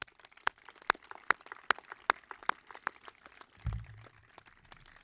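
A crowd applauding: one set of hands clapping loudly at about two or three claps a second over fainter scattered clapping, thinning out near the end. A low thump about four seconds in.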